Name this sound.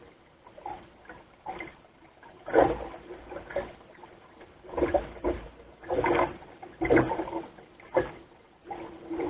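water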